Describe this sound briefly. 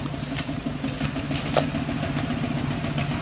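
A motor engine idling steadily, a low even drone.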